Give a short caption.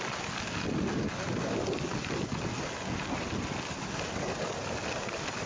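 Skis hissing and scraping over packed snow on a downhill run.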